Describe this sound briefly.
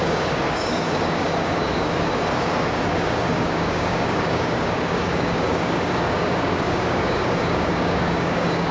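Steady workshop machinery noise: an even rushing sound with a low hum and a faint, constant high whine.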